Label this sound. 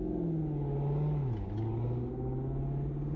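car engine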